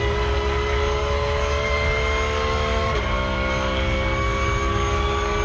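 Porsche 911 GT3 R racing car's 4.0-litre flat-six accelerating hard, heard from inside the cockpit. The revs climb slowly in a high gear, with a quick upshift about halfway through, and the sound briefly dips right at the end.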